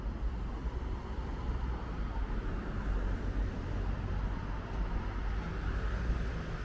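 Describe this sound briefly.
City street traffic: a steady low rumble of vehicles.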